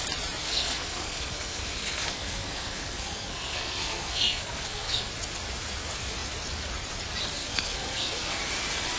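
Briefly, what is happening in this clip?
Outdoor ambience.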